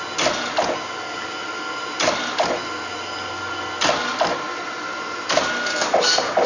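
Photo printer printing a photo-booth strip: a steady motor whine broken by pairs of clicks every second or two, a quick run of clicks late on, and a motor tone that rises and holds near the end.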